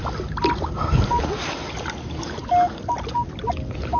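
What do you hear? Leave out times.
Minelab Equinox 900 metal detector giving short target-tone beeps as its coil is swept over a buried target, the tone jumping between a higher and a lower pitch, about ten beeps in all.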